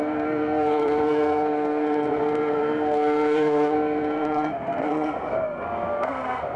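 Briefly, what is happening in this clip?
Small two-stroke engine of a Jawa racing moped running hard at high revs, under the rider.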